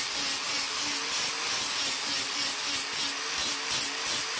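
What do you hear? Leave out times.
Hitachi angle grinder with a flap disc switched on and grinding a MIG weld bead flat on steel. Its motor whine wavers in pitch as the disc is pressed onto the metal.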